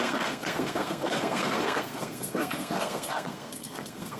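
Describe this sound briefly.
A puppy and a chihuahua playing rough.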